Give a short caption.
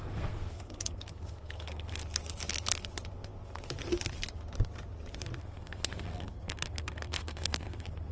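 A thin plastic packet holding foam earplugs crinkling as it is handled in the hand.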